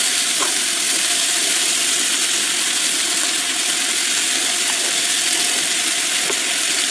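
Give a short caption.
Onions and bell peppers sizzling steadily in a cast iron skillet, a constant frying hiss. A few light knife taps on a plastic cutting board come through now and then.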